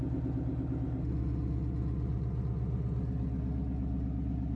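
Ford Mustang GT's 5.0 Coyote V8 idling loudly through Kooks long-tube headers and a Corsa X-pipe with Corsa Extreme active exhaust. The high cold-start idle is settling back down, and the note shifts slightly about a second in.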